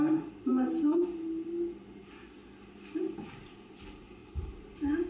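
Short wordless voice sounds, several brief calls and one held note, in the first half, then a quieter stretch with faint low thumps and another brief vocal sound near the end.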